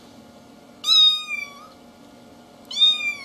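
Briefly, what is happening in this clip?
Domestic cats meowing in turn, one recording after another.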